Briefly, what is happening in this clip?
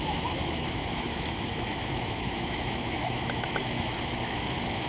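Steady wind rumble on the microphone, with a few short clicks as a small bluegill is handled and unhooked.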